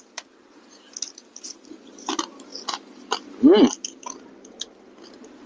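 A person chewing crispy fried fish close to the microphone: a string of small crunches and wet mouth clicks, with a short hum about three and a half seconds in.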